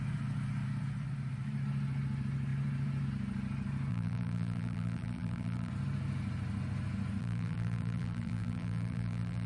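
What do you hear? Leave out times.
2020 Ducati Panigale V4S's 1,103 cc V4 engine idling steadily after a cold start.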